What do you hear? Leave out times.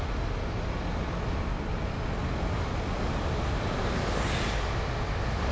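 Steady road and wind noise from a moving car: a constant low rumble with a hiss on top.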